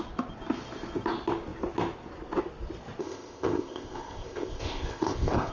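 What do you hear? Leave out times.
Irregular clicks and knocks of a screwdriver and hand tools working on a blender base, trying to turn a stuck drive coupling nut.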